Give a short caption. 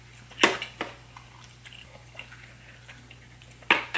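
Close-miked eating of a seafood boil: wet chewing and mouth sounds, with scattered sharp clicks and snaps as king crab legs are handled and the meat is pulled from the shell.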